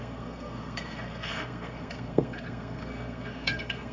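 A few light clinks of a metal spoon against a drinking glass as an egg is lowered into a glass of dye, with one duller tap about two and a half seconds in, over a low steady hum.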